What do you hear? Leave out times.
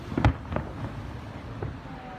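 Aerial fireworks shells bursting in a rapid, irregular string of sharp bangs over a continuous low rumble.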